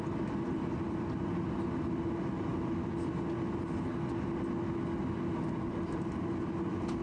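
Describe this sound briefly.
Cabin noise inside a Boeing 737-800 taxiing: its CFM56-7B jet engines running at low taxi power, a steady drone with one steady humming tone through it.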